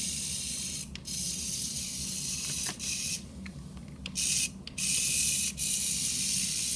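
Small electric motor of a remote-control toy mole drill vehicle whirring as it drives on a tile floor. The whir cuts out briefly about four times as the controls are let go and pressed again.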